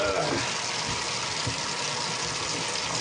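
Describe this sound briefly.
Bathtub faucet running, water splashing into the tub over a newly installed drain to test it for leaks.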